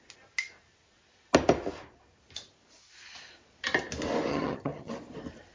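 Kitchen utensils and containers being handled at a countertop: a small click, then one sharp knock about one and a half seconds in, and a rough scraping stretch of a second or so near the end.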